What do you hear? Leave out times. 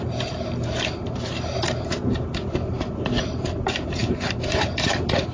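Spatula scraping thick cheesecake batter out of a plastic mixing bowl into a cake pan: irregular soft scrapes and small clicks.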